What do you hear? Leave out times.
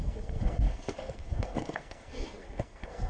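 Footsteps in riding boots scrambling over loose rock on a steep slope, with heavy breathing and irregular low thumps and knocks as a dirt bike is pushed uphill by hand.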